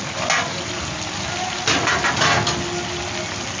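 Pan of carrots, potatoes and green beans sizzling steadily on the stove, with a sharp click about half a second in and a few knocks near the middle.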